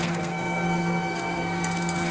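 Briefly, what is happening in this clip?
Manual chain hoist being hauled by its hand chain, the chain rattling and clattering through the block, over a steady machine hum with a low hum that keeps breaking off and coming back.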